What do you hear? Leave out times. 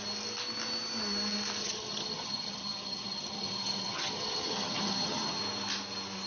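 Bissell upright vacuum cleaner switching on.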